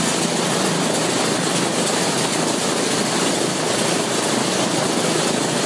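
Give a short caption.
Radial aircraft engine on a test stand running steadily, turning its propeller, with a dense, even exhaust and propeller noise that holds the same level throughout.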